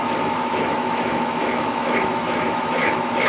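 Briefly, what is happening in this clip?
Milling machine running with a boring head in the spindle, taking a light boring cut in a large hole in a steel vise base: a steady machine whine under the cutting.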